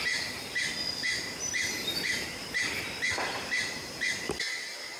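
A faint call from a small animal in the trees: short chirping notes repeated evenly at about two a second, stopping about four and a half seconds in, with a faint click near the end.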